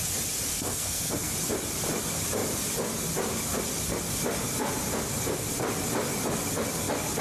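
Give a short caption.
Two BR Standard Class 9F 2-10-0 steam locomotives double-heading a train, heard from an open carriage window: steady steam hiss and rushing air.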